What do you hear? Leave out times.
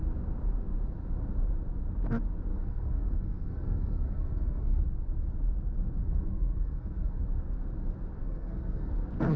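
Steady road and tyre noise heard inside a car driving on a wet road, mostly a low rumble.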